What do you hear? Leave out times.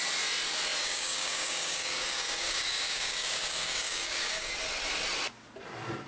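Portable table saw running and cutting through a wooden lid panel, a loud steady whine whose pitch sags slightly under load.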